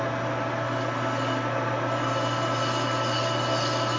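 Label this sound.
lathe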